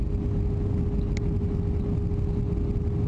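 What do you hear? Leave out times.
Airliner cabin noise on approach to landing: a steady, loud low rumble of jet engines and airflow, with a constant droning hum over it. A few faint ticks sound here and there.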